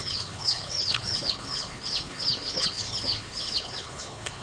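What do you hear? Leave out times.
Chicks peeping without a break.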